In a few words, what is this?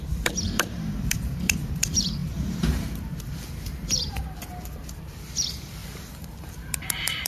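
bird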